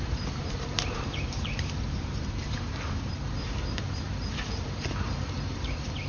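Small wood fire crackling, with scattered sharp pops and clicks, over a steady low rumble. A few faint high chirps of birds come through.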